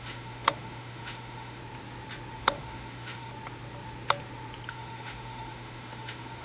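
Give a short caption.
Light clicks and taps of a die-cast toy locomotive being turned over in the hands.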